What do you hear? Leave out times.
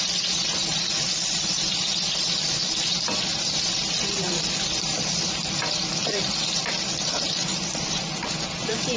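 Sliced chorizo de Bilbao sizzling in hot oil in a pan while a spatula stirs and turns it, with scattered clicks and pops.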